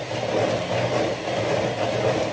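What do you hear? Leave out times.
Electric hand mixer running steadily, beating cake batter.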